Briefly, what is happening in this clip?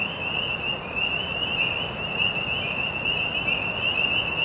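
Insects chirping in a steady, rapidly pulsing high trill over faint outdoor background noise.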